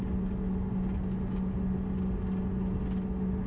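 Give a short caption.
Steady cabin noise of a CRJ-200 regional jet taxiing, its rear-mounted GE CF34 turbofans at idle: a strong constant low hum over a rumbling drone.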